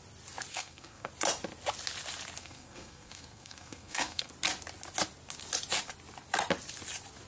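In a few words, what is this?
slime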